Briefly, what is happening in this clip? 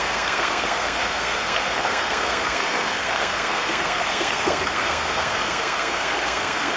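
Shallow stream flowing over stones, a steady even rush of water.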